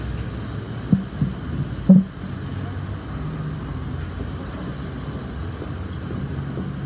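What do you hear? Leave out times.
Ambience of a crowded meeting room.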